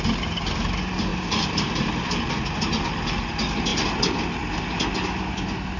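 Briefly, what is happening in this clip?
Diesel engine of an Escorts Digmax backhoe loader running under load while its backhoe arm digs soil.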